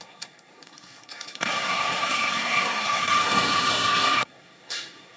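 Electric food processor (chopper) motor running for nearly three seconds to mix spice masala into minced beef. It starts abruptly about one and a half seconds in, with a steady high whine over the chopping noise, and cuts off sharply.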